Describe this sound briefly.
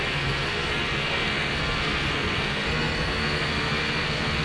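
Drone motors and propellers heard from the onboard camera: a loud, steady whine of several tones that shift slightly in pitch now and then as the motors change speed.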